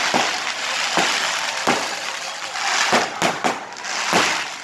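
Aerial fireworks going off: about eight sharp bangs of bursting shells at irregular intervals, over a steady hiss.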